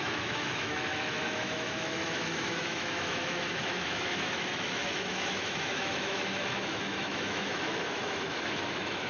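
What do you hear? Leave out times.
ED9M electric multiple unit sounding a short horn blast.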